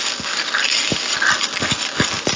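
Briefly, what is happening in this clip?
Gasless flux-core wire-feed arc welding on thin-wall galvanized steel tubing, at about 14 volts.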